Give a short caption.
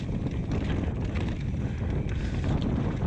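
Downhill mountain bike descending a dirt forest trail: wind buffeting the camera microphone over the rumble of knobby tyres on dirt, with frequent knocks and rattles from the bike over roots and bumps.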